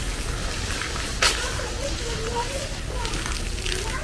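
Outdoor ambience of faint, indistinct voices at a distance over a steady low rumble, with a single sharp click about one and a half seconds in.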